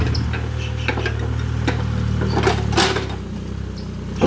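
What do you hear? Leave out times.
Hitachi EX30 mini excavator's diesel engine running steadily while it digs, with scattered sharp clanks and knocks from the bucket and dirt, coming in clusters several times.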